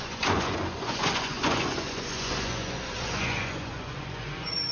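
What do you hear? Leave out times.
McNeilus Autoreach automated side-loader garbage truck working.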